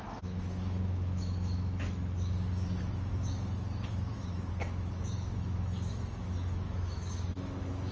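Small birds chirping in short high calls over outdoor ambience. A steady low hum comes in about half a second in and stays the loudest sound.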